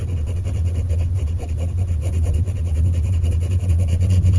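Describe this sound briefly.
Coloured pencil scratching faintly on paper in quick shading strokes, over a steady low hum.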